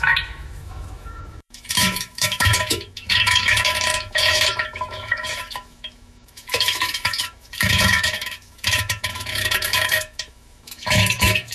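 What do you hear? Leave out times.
Wet, sputtering diarrhea sounds: several bursts of liquid splattering and spluttering flatulence, separated by short pauses.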